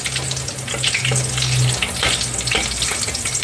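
Cabbage omelette sizzling in oil in a wok, with spatulas scraping and clicking against the pan as it is loosened and lifted; the sharpest click comes about two seconds in.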